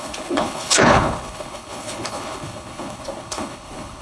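A stage set door being shut: a softer knock about half a second in, then one loud bang with a short ring about a second in, followed by a few faint small clicks.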